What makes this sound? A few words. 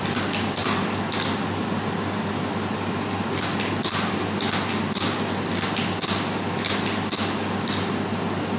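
robot motor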